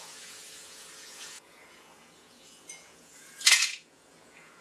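Chapati strips deep-frying in hot oil in a kadhai, a steady sizzling hiss that cuts off suddenly about one and a half seconds in. Then a couple of light clicks and, about three-quarters of the way through, one short, loud clatter.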